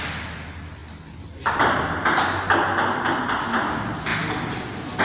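Table tennis rally: a celluloid ball struck by rubber-faced paddles and bouncing on the table, a quick run of sharp pocks. One hit at the very start, then a brisk exchange from about one and a half seconds in.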